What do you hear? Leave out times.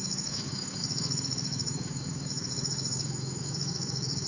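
Insects chirping outdoors.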